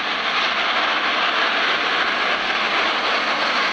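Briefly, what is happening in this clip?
Airbus A320-family airliner's jet engines running at low taxi power, a steady rushing hum as the aircraft taxis in to its gate.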